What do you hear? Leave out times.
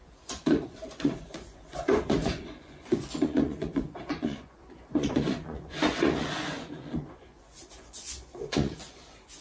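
Drawers of a small white flat-pack cabinet being slid in and out and handled.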